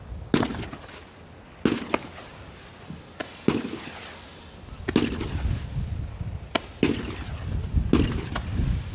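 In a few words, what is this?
firework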